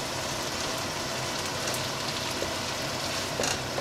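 Goat mince frying in oil in a pot: a quiet, steady sizzle and crackle. A light knock of the wooden spatula on the pan about three and a half seconds in.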